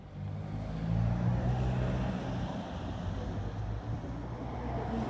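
Street traffic noise with a motor vehicle's engine running nearby, a steady low hum under a wash of road noise.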